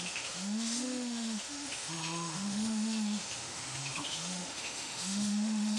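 Elephant infrasonic rumbles from a tape recording played back at ten times normal speed, which brings them up into hearing as a series of about five low calls, some rising and falling, others held flat, over a steady hiss.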